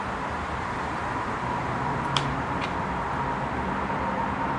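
Steady whirring background noise with a faint high tone, and one sharp click about halfway through, followed by a fainter tick, as small ignition wires and connectors are handled.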